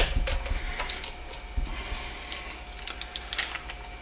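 Scattered light clicks and taps of a cordless impact driver's long socket extension being fitted onto an air-box bolt of a Predator 212 engine.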